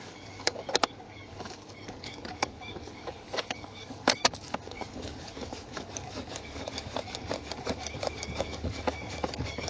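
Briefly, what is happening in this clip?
Hand screwdriver driving a screw to fasten a 3D-printed OBD2 port bracket under a car dashboard: a few scattered clicks and knocks.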